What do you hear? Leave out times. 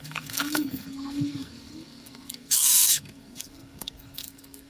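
Stihl MSA 220 battery chainsaw's electric motor whining up to speed and running steadily.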